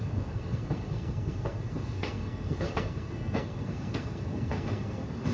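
Wheels of a moving passenger express train coach clacking over rail joints, about three clacks every two seconds, over a steady low rumble of the running train.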